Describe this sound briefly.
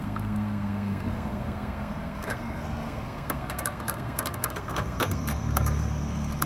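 Metal tool clicking and scraping against the terminals of a microwave oven's high-voltage capacitor and the steel chassis as the terminals are shorted. There is no snap of a discharge: the capacitor seems already discharged.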